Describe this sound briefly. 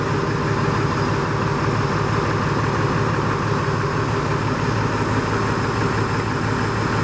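International Harvester 350 Utility tractor engine running steadily.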